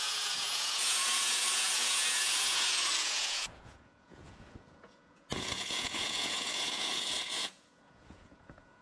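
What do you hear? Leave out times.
Angle grinder running against rusty square steel tubing, its pitch wavering as it is pressed into the work.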